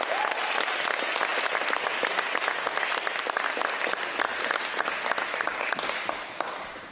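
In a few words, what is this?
applause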